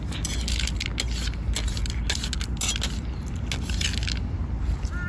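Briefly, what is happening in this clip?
Crows cawing outdoors in three short runs of repeated calls, over a steady low rumble. Sharp clicks and ticks are scattered throughout.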